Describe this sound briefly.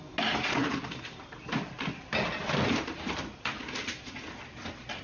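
Garage clutter being handled and set down.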